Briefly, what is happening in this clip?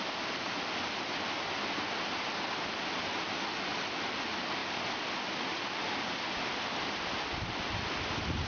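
Waterfalls cascading over Plitvice's travertine barriers: a steady, unbroken rush of falling water.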